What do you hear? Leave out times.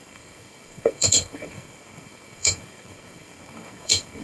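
A few isolated clicks of a computer mouse.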